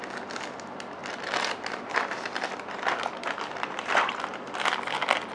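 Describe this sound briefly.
Clear plastic zip-top bag crinkling and rustling as it is handled, sealed and shaken to mix lemon drink powder into water.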